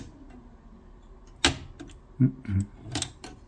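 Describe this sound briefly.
1973 Olympia SM9 manual typewriter being typed on: sharp keystroke clicks in irregular runs with short pauses between words.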